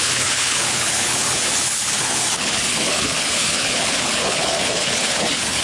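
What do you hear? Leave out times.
Car-wash pressure washer spraying down a pickup truck's flatbed: a steady hiss of high-pressure water over the constant hum of the wash's pump motor.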